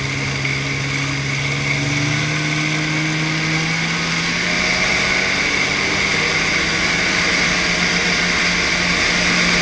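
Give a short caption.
Snowmobile engine running as the sled travels along a snow trail.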